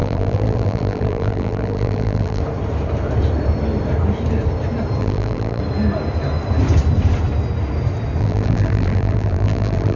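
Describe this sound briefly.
Interior of a low-floor electric city bus on the move: steady low rumble from the road and running gear.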